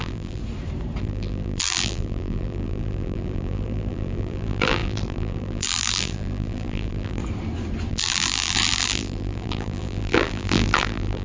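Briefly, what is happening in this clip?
Air-powered gravity-feed spray gun spraying a clear coating onto a car panel at about 14 PSI: a few brief bursts.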